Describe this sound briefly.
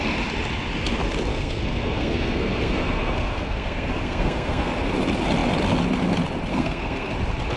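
Wind buffeting the microphone over the steady rumble of inline skate wheels rolling on rough, cracked asphalt.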